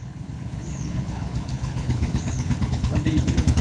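A motorcycle engine running close by, getting steadily louder, with a few short bird chirps.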